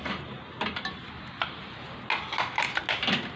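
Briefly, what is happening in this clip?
Handling noise from the multimeter probes and the opened microwave's metal cabinet.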